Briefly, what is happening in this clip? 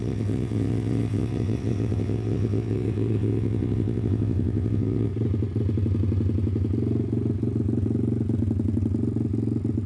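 140cc pit bike's single-cylinder four-stroke engine, fitted with a Z40 cam, idling steadily.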